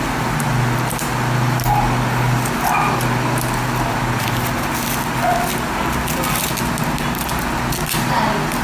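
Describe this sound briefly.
Paper wrapping crinkling with irregular sharp clicks as the wall clock's hands are unwrapped and handled.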